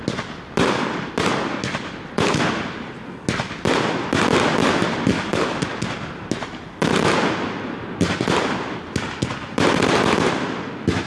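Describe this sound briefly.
Professional aerial fireworks going off in a rapid barrage.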